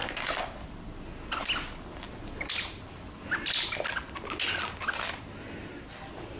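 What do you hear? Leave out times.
A cat playing with a toy on a wooden floor: irregular taps, knocks and scrabbles of paws, claws and the toy on the floorboards.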